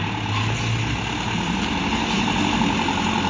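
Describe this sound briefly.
Mitsubishi Fuso light truck's diesel engine running as it creeps toward the microphone over a rutted dirt track, growing steadily louder.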